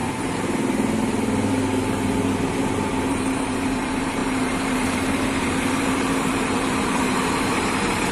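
A coach bus's diesel engine running at low revs as the bus rolls slowly past at close range, a steady drone.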